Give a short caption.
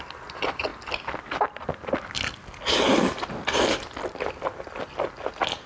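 A person eating noodles close to the microphone: wet chewing and lip-smacking clicks throughout, broken by about six loud slurps of noodles.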